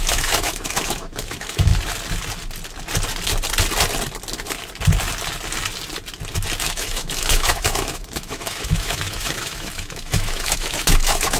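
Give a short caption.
Foil trading-card pack wrappers crinkling as they are handled and torn open, with a few light thumps of packs or cards set down on the table.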